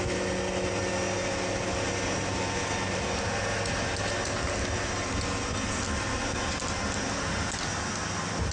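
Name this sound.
machine hum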